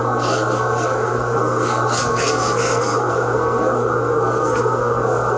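Soft, scattered rustling of fabric and a plush toy as a toddler moves about, over a steady low hum and hiss that does not change.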